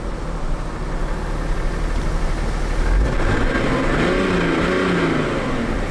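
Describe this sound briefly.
Mercedes-Benz S400d's twin-turbo inline-six diesel revved several times.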